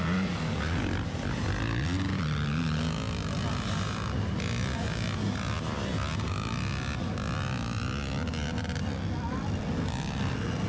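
Motocross dirt bikes racing around a dirt track, their engines repeatedly revving up and falling back.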